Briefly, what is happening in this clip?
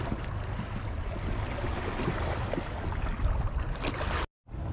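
Steady rush of the Columbia River's moving water with wind on the microphone.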